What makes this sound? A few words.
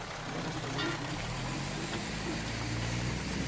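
truck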